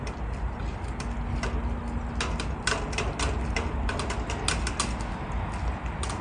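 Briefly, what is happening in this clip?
Raindrops ticking irregularly on a hard surface, light sharp clicks coming in loose clusters over a faint steady low hum.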